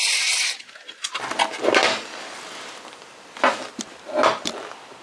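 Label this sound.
power screwdriver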